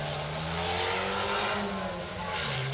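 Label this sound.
truck engine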